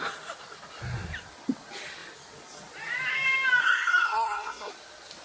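Domestic cat meowing: the end of one meow right at the start, then a long, drawn-out meow about three seconds in that falls in pitch as it ends. A soft thud comes between the two.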